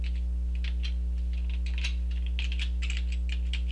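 Typing on a computer keyboard: a run of irregular key clicks, over a steady low hum.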